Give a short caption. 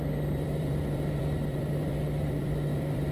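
Loud, steady drone of a Navy C-2A Greyhound's two Allison T56 turboprop engines and propellers, heard inside the cockpit in flight, with a strong constant low hum.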